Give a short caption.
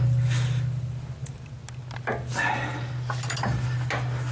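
Ratchet wrench with a 1¾-inch socket clicking and clinking in short bursts as it is swung back and forth to tighten a filter-adapter nut, over a steady low hum.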